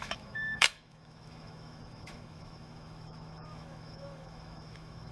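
Sharp clicks of Glock pistol parts being handled and fitted, a quick run of small clicks ending in one loud snap about a second in, then a steady low hum.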